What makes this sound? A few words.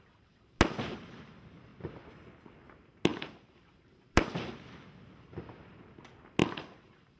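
fireworks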